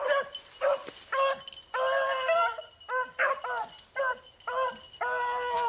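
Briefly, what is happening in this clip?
Beagles baying steadily as they work a scent line: a constant run of short bawls.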